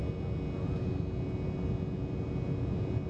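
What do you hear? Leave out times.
Steady cabin drone of an Embraer 190 in flight, heard inside the cabin beside the wing: General Electric CF34-10E turbofan engine noise and rushing air, with a few steady whining tones over it.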